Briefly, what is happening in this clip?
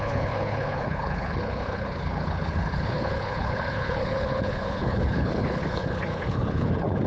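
The four-cylinder diesel engine of a Toyota 7FDF30 forklift running steadily as the forklift drives and turns.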